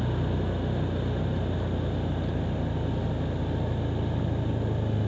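Motorcycle engine running at a steady speed while riding, a constant low drone with road noise.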